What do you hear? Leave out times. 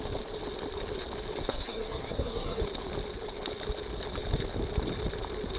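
Wind rushing over the microphone, mixed with the rattle and tyre noise of a mountain bike descending a gravel road at speed.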